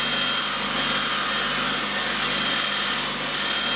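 Bench grinder running steadily, its abrasive wheel spinning at speed while a twist drill bit is sharpened on it. A brighter hiss joins about halfway through.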